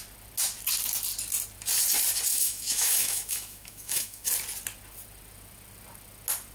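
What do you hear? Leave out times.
Small mechanical sounds of a mini toothpick gun being handled and fired: a few faint clicks.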